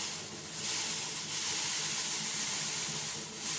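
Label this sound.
rake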